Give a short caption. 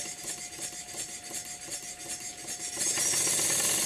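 Stuart Double 10V twin-cylinder vertical model steam engine running on compressed air, giving rhythmic hissing exhaust beats.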